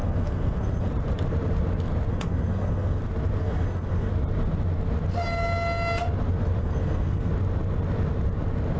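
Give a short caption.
Steady rumble of a Sapsan (Siemens Velaro RUS) high-speed train running at speed, heard in the driver's cab.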